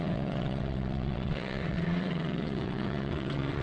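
An engine running steadily at idle, a low, even hum.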